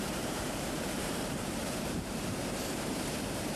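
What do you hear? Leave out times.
Steady rush of churned sea water from the wake and bow wave of a pilot boat running alongside a moving ship, mixed with wind buffeting the microphone.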